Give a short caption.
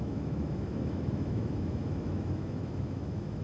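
A steady, low rumbling wash of noise, with no clear tone or beat.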